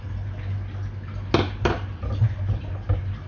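Two sharp clinks of a utensil against a cooking pot about one and a half seconds in, with a few lighter knocks after, over a steady low hum.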